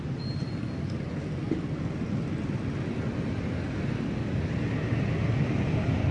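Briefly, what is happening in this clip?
Steady low background rumble.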